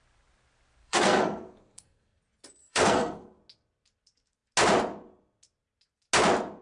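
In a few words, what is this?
pistol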